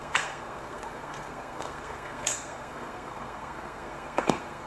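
A handful of short plastic clicks and taps from handling a recessed LED downlight as it is set onto its plastic junction box, with a double click near the end, over a faint steady background hum.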